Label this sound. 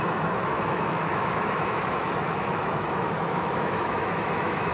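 jet engine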